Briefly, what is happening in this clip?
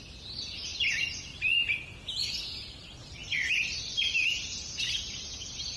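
A dense chorus of small woodland birds chirping and trilling.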